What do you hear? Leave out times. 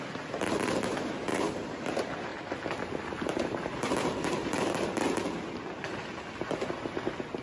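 Fireworks going off.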